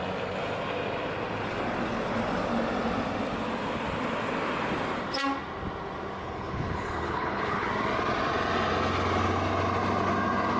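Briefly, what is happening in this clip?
Heavy trucks' diesel engines driving past at close range.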